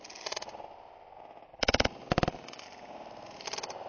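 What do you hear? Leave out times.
Shotgun shots at ducks.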